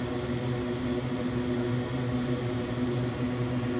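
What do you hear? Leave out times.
A steady whir of a small electric fan or blower motor, a low, even hum that does not change.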